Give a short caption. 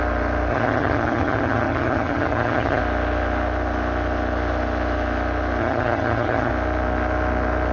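Paramotor engine and propeller running steadily in flight, an even drone that holds the same pitch and level throughout.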